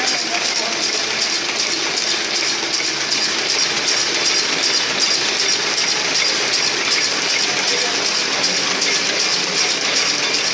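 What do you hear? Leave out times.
AGS-100 air gun slug making machine running at production speed.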